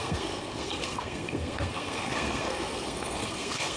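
Wooden boat being paddled through shallow water: faint swishing and lapping from the paddle strokes, with a few light knocks.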